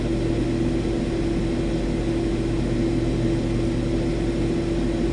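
A steady background hum with a constant low tone and a faint hiss, unchanging throughout: room noise such as an appliance or fan running.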